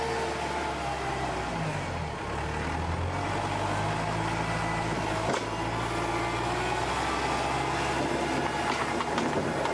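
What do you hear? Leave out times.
Kubota tractor's diesel engine running hard while the loader-mounted snow plow pushes wet, heavy snow.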